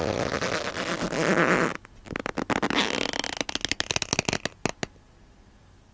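A rustling, scraping noise for about two seconds, then a run of rapid sharp clicks and crackles that thin out and die away near the end.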